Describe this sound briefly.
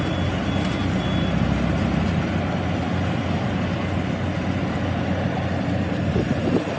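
Crawler combine harvester's engine running steadily as it harvests rice.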